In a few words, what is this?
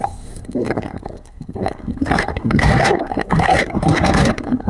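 water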